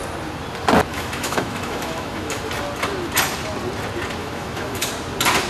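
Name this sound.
car repair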